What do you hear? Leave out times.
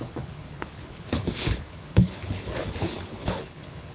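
Scattered soft scuffs and knocks of a kitten playing with a plush fish toy on the floor.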